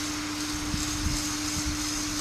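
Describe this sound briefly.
Lego model's small electric motor running its gear train, a steady hum on one constant tone.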